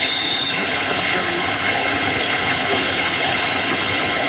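Static hiss from an Oceanic Surcouf valve radio's speaker as its AM tuning knob is turned between stations, with a faint high whistle briefly near the start.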